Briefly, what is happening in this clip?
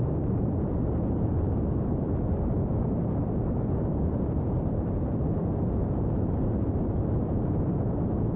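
Steady, loud rush of airflow over a camera mounted outside the fuselage of a Cessna 177RG Cardinal in flight, with the engine and propeller noise blended into the rumble.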